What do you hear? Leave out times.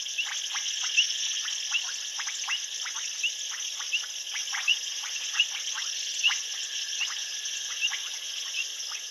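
Night chorus of frogs and insects at a waterhole: a steady high-pitched trilling.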